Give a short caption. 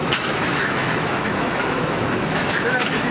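Steady, loud machinery noise from a steel-sheet processing line running in a factory hall.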